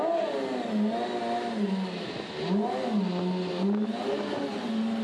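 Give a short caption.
Porsche Carrera GT's 5.7-litre naturally aspirated V10 running loudly.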